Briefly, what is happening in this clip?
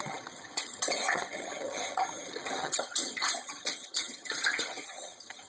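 Shallow bathwater splashing and sloshing in irregular small bursts, stirred by a baby's hands in an inflatable tub, with quieter stretches between.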